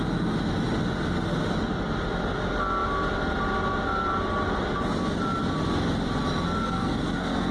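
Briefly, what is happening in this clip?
Telescopic boom lift's engine running steadily while its travel alarm beeps in two alternating tones, in two spells.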